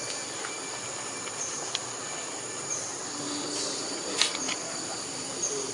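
Steady, high-pitched insect chorus with a short falling chirp about every second and a half, and a few sharp clicks, the loudest about halfway through.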